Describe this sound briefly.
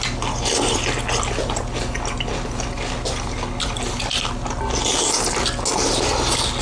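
Crunching and chewing of Special K cereal flakes in milk: scattered sharp crunches as bites are taken.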